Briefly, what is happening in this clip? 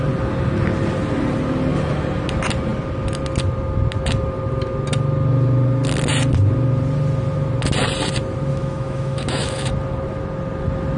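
Stick arc welding a wide gap in steel bar.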